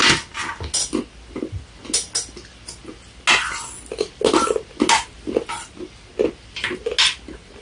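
Eating at a table: chewing, with irregular small clicks and scrapes of hands and spoons picking food and roasted hazelnuts off a stainless-steel tray.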